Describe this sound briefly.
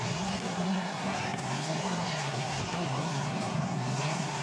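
Autocross race cars running hard on a dirt track, engines revving with their pitch rising and falling as they accelerate and lift.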